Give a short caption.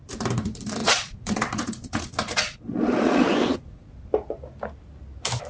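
Small magnetic metal balls clicking and snapping together as they are handled and pressed into place, in sharp irregular clicks.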